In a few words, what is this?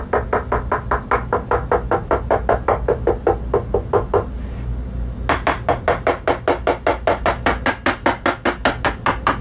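turntable cover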